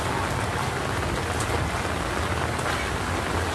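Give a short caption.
Steady rain falling on a paved alley, an even hiss with scattered ticks of individual drops.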